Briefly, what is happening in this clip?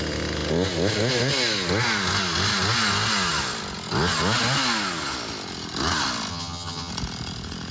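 Husqvarna chainsaw running, revved up and let back down to idle several times, with its pitch rising and falling.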